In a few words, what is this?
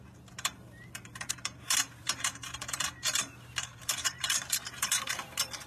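metal hardware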